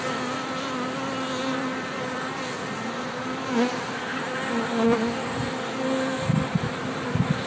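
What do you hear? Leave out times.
Honey bees buzzing close by at the hive entrance, several wavering buzzes overlapping, the sign of an overwintering colony alive and flying on a warm winter day.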